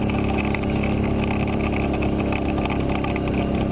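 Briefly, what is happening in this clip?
ATV engine idling with a rapid low pulse.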